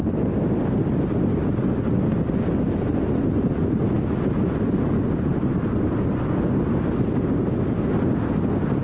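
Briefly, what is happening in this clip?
Car driving along the road: a steady, even rumble of tyre and road noise with engine hum, with no distinct events.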